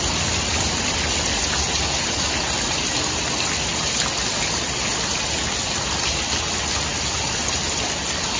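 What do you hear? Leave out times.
Steady rain falling into puddles of standing water on waterlogged clay ground, with an occasional single louder drop.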